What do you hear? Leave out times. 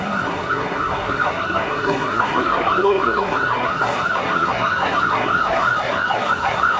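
Police siren sounding in rapid yelp mode.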